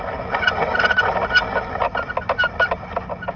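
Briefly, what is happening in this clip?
Wind and water noise aboard a sailboat running under spinnaker. It is broken by repeated bursts of rapid clicking and rasping from the deck.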